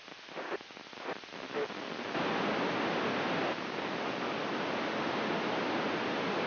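Handheld FM radio's speaker hissing with static as the ISS repeater's signal fades out with the station low on the horizon: broken bursts of hiss at first, then a steady loud hiss from about two and a half seconds in.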